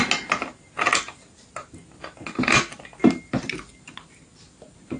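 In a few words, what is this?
multimeter beep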